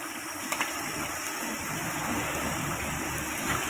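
Tahu aci, tofu pieces coated in tapioca batter, deep-frying in a wok of hot oil: a steady sizzle and bubbling, with a brief click about a second in. It cuts off abruptly at the very end.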